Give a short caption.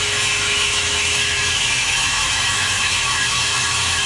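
Circular saw running steadily as it cuts through a UHMW plastic sheet, a continuous cutting noise with a steady motor whine.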